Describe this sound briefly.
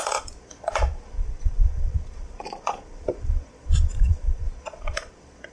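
AA batteries clicking and rattling as they are pulled out of a plastic landline telephone's battery compartment, with the phone base knocking on a wooden desk.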